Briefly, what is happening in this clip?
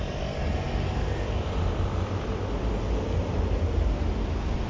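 City road traffic heard from a moving bicycle: passing cars' engines and tyres over a steady low rumble.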